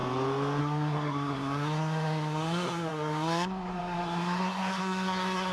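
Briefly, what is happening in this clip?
Two Can-Am side-by-side UTVs tethered by a tow strap, both in high range, spinning a donut together on snow-covered ice.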